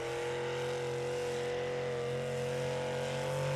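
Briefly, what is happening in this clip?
Lifted mud-racing truck's engine running hard at high revs.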